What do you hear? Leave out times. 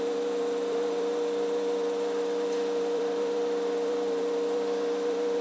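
CNC router spindle running with a steady hum as it cuts a melamine sheet, with dust extraction drawing through the dust shoe.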